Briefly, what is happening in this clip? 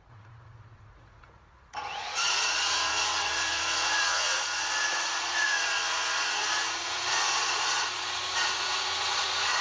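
A few sharp clicks.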